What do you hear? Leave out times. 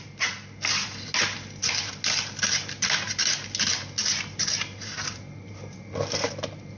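Kitchen knife cutting through crisp leafy vegetables on a cutting board.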